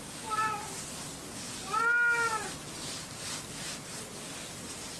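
Young kitten, about six weeks old, meowing twice: a short soft meow about half a second in, then a louder, longer meow about two seconds in that rises and falls in pitch.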